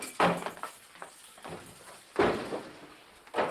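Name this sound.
drawer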